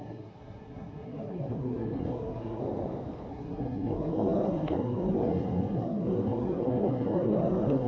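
Wind rushing over the camera's microphone, mixed with skis hissing and scraping over firm spring snow during a fast descent. It gets louder a couple of seconds in as speed builds.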